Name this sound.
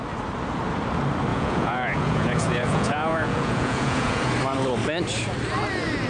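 street traffic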